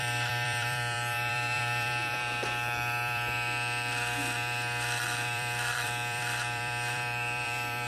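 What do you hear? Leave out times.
Electric hair clippers buzzing steadily.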